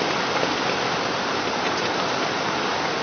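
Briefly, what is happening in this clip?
Steady rain falling, an even, unbroken hiss with no let-up.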